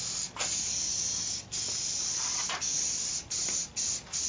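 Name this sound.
spray paint can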